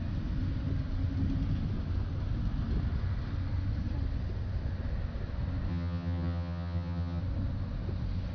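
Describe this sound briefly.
Wind buffeting the camera's microphone: a loud, continuous low rumble that swells and dips.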